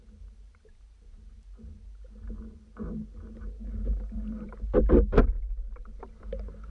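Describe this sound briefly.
Underwater sound from a BlueROV2 remotely operated vehicle: a low rumble with a faint steady hum from its thrusters, broken by scattered knocks and clicks.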